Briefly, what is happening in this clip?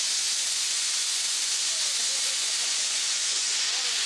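Steam locomotive No. 90 venting steam with a loud, steady hiss, loud enough to drown out the speeches.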